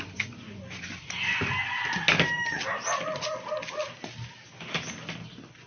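A rooster crowing once, a long call of nearly three seconds that starts about a second in and drops and wavers in pitch toward the end, with scattered sharp clicks around it.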